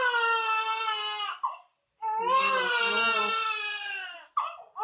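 Newborn baby crying: three long cries with short gasping breaths between them.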